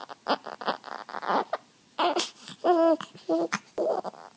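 Newborn baby crying in a run of short, broken cries with breaths between, stopping about four and a half seconds in.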